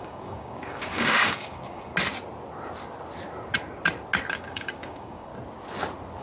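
Steel great helm being pulled down over a chainmail coif: a scraping rustle about one and a half seconds in, the loudest sound, then a few sharp metallic clinks as the helm settles on the mail.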